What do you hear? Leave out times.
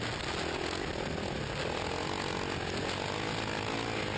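Dirt bike engine running hard, its pitch rising and falling over and over as the rider revs and shifts, heard from a helmet camera with steady wind noise underneath.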